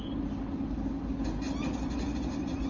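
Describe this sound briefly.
Thameslink Class 700 electric multiple unit standing at the platform, its onboard equipment giving a steady low hum.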